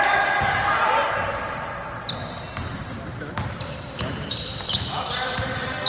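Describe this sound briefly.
Sounds of an indoor basketball game on a hardwood court.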